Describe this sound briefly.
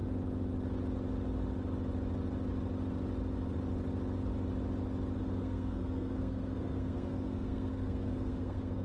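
Enstrom helicopter in cruise flight, heard from inside the cabin: a steady drone of engine and rotors with a constant low hum.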